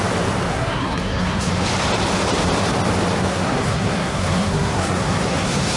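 Small waves washing onto a shingle beach, heard as a steady hiss that swells a little about one and a half seconds in, with a steady low hum underneath.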